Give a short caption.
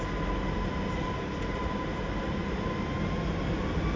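Airbus A320 jet engines heard inside the cabin: a steady rumble with a thin whine.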